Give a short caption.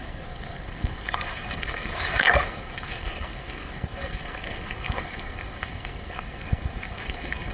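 Water sloshing and splashing against a camera held at the waterline among scuba divers, with a few sharp knocks.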